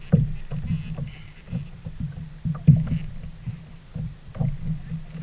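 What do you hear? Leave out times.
Small waves lapping and slapping against the hull of a Hobie Outback fishing kayak: an irregular run of low knocks and sloshes.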